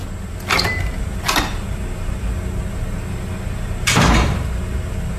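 Wooden interior door with glass panels being opened and shut: two short clicks of the handle and latch about half a second in, then a heavier knock as the door closes about three and a half seconds in.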